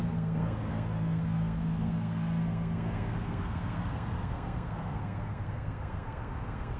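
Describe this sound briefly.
Road traffic at a busy intersection: car engines running and passing close by.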